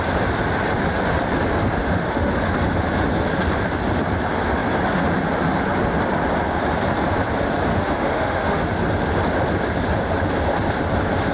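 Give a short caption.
Passenger train coaches running at speed, heard from an open coach window: a steady rumble of wheels on the rails with a clickety-clack of wheels over rail joints.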